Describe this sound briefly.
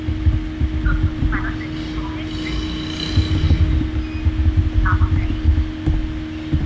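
Muffled, broken-up speech heard over an online video call, with a steady hum and a low rumble underneath.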